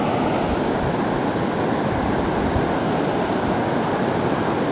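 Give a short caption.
Steady rush of river water running over shallow rapids.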